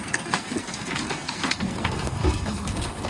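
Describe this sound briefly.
Hail and rain falling hard on the sea and the boat's metal deck: a dense hiss full of small ticking impacts. Gusts of wind hit the microphone now and then.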